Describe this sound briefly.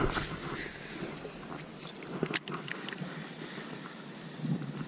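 Handling noise aboard a plastic fishing kayak: light knocks, rustles and water movement as the paddle is moved and the rod is taken up.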